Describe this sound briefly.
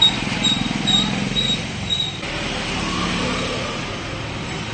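Steady street background noise.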